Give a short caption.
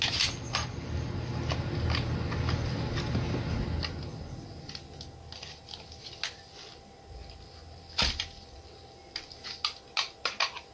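Plastic clicks, knocks and rattles from a Nerf blaster and its long-barrel attachment being worked and pushed into place, scattered irregularly.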